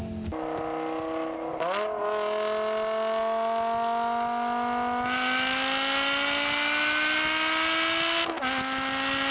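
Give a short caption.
BMW M6's 5.0-litre V10 with an Eisenmann race exhaust and straight pipes, accelerating hard through the gears. The pitch climbs through each gear and drops at each shift, several times over.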